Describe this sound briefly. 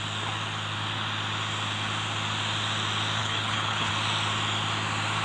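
Versatile 435 four-wheel-drive tractor's Cummins diesel engine running steadily under load, pulling a soil finisher through tilled ground, a deep even drone that grows gradually louder as the tractor comes closer.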